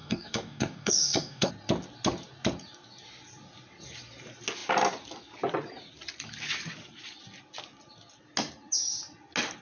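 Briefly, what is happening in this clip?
Knife chopping at bone in a pig carcass.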